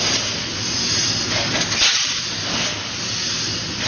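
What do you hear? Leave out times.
Double-wire mesh fence welding machine running through its cycle.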